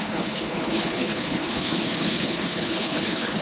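Stir-fry vegetables sizzling steadily in a pan of hot oil, an even hiss.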